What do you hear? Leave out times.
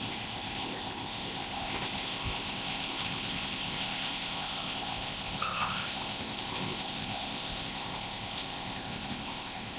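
Beef sirloin steaks sizzling on a hot cast-iron grill pan.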